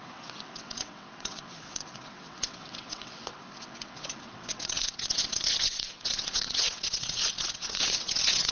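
Foil trading-card pack wrapper being handled with a few light clicks, then torn open and crinkled from about halfway through.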